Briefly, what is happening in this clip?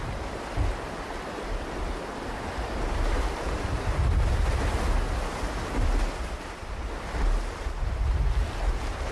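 Rushing river rapids around an inflatable boat: a dense, steady roar of fast whitewater.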